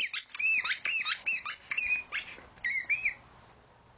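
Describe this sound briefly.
Yellow spiky rubber squeaky ball squeaking as a puppy bites and chews it: a quick run of high squeaks.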